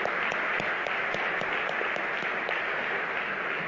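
Audience applauding steadily, with one person's sharp claps close by, about four a second, that stop nearly three seconds in.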